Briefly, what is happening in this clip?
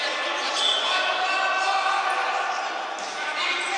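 Futsal ball being kicked and bouncing on a wooden sports-hall floor during play, with players shouting to each other, all echoing in the large hall.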